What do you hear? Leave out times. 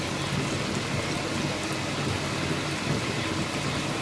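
Chicken curry simmering in a pan.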